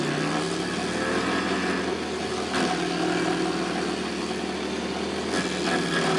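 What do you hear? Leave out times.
Walk-behind stump grinder running under load, its cutting wheel grinding out a golden cane palm cluster. The engine's pitch dips and recovers over and over as the wheel bites, with short bursts of chipping noise.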